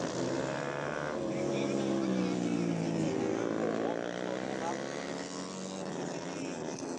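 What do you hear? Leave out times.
Several 150 cc racing motorcycles running around the track, their engine notes repeatedly falling and rising in pitch as the bikes rev through the corners and go past.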